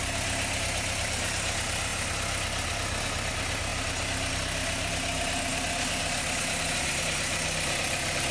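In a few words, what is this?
motorcycle engine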